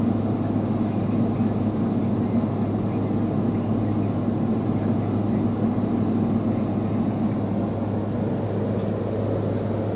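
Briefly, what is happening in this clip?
Cabin drone of a Cessna P210 Silver Eagle's turboprop engine and propeller in cruise, steady.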